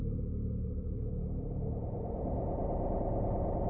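Low, steady rumbling drone with a few held tones, faint high tones joining about a second in, swelling louder over the last two seconds.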